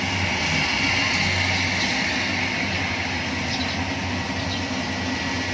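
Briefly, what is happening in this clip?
Engine of a small rice combine harvester (reaper) running steadily as it harvests the paddy, a continuous low drone heard from across the field.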